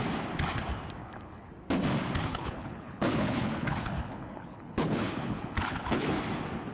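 Aerial firework shells bursting: a loud boom every one to two seconds, each trailing off in a long echo, with lighter pops and crackles in between.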